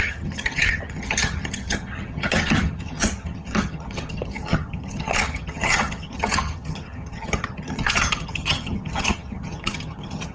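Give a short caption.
A dog chewing and crunching food held to its mouth by hand.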